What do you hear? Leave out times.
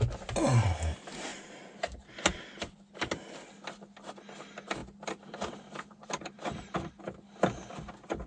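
Irregular clicks, knocks and scraping of a hand tool and hands working against the plastic trim under a car's dashboard.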